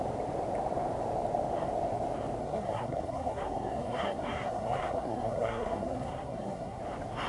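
Steady wind rush and water noise on an open-water camera microphone, with faint irregular ticks and small splashes now and then.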